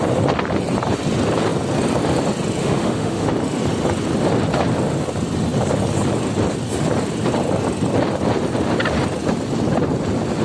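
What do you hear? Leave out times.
A vehicle riding over a sandy dirt road.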